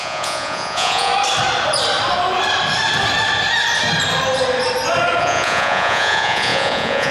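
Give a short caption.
Live game sound from a gym: a basketball bouncing on the court amid players and spectators calling out, with no words clear, in a large echoing hall.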